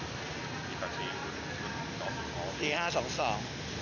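Passenger coaches of a train rolling slowly past, with a steady low rumble of wheels on rail.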